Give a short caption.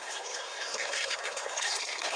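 Small birds chirping: short, high-pitched calls that sweep up and down, repeated irregularly.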